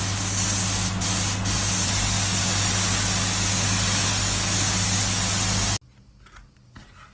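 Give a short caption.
Airbrush spraying paint in a steady hiss over a constant low hum, the hiss dipping briefly several times.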